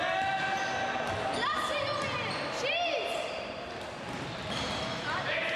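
Sports shoes squeaking on a sports-hall floor as players run and turn, in long high-pitched squeals that slide up and down, ringing in the large hall. A few sharp knocks of the ball come near the end.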